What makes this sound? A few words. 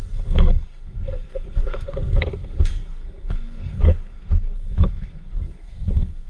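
footsteps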